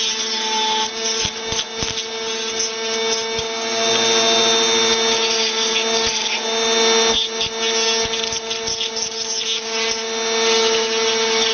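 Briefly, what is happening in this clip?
Dremel rotary tool running with a steady whine, its bit grinding against the inside of a walnut shell to smooth the cut basket; the rough grinding noise swells and eases as the bit is pressed in and moved around.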